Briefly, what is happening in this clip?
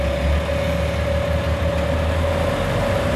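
Two-car KiHa 40 / KiHa 47 diesel railcar idling steadily at the platform, with a steady whine over the engine hum.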